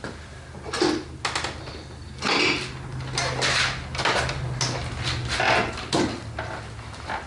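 Irregular knocks and clatter from handling the tipped-over lawn mower as it shifts on its plastic crates, the loudest knock about two and a half seconds in, over a low steady hum.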